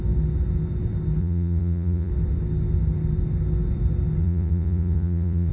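Airliner cabin noise: the aircraft's engines and airframe giving a steady, loud low rumble with an even hum, as the plane gets ready for takeoff.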